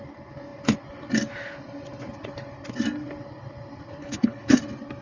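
Several short, sharp clicks and taps of tools and parts being handled on a workbench during soldering, the loudest near the end, over a faint steady hum.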